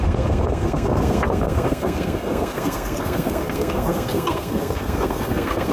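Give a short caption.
Heavy diesel machinery, an excavator working beside a dump truck, running steadily.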